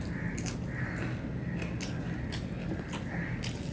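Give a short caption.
Close-miked eating by hand: chewing with irregular wet clicks and smacks as rice mixed with fried snake gourd is mixed on a steel plate and eaten.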